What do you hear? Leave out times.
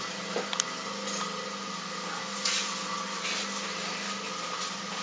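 Potter's wheel motor humming steadily.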